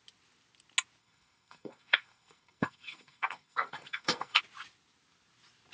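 Light, scattered taps and clicks of small craft tools and paper being handled on a desk and stamping mat, about fifteen in all, in quick irregular succession.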